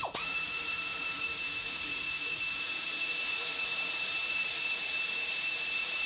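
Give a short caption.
Power tool spinning a nut down a leaf spring pack's center pin, with a high motor whine.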